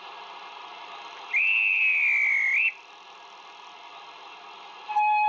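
Model steam locomotive's DCC sound decoder (Tower Models Hudswell Clarke saddle-tank sound on a LokSound v4), played through small speakers in the model: a steady steam hiss, with one whistle blast of about a second that wavers slightly in pitch. Near the end comes a brief, louder, lower tone that starts with a sharp click.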